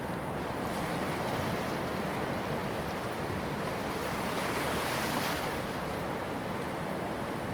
Bajia, Shimen Dist., New Taipei City - at the seaside
at the seaside, Sound of the waves
Zoom H2n MS+XY